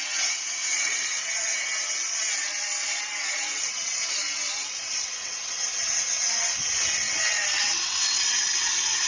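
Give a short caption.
Handheld cordless power tool cutting into old wooden wall sheathing, running continuously with its pitch rising and falling as the blade loads in the wood.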